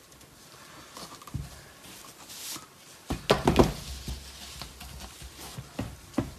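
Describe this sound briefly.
Stretched canvas being tilted and set down on a paper-covered table: a handful of soft knocks and thumps.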